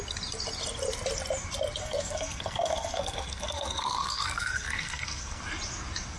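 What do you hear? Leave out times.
Liquid poured into a container.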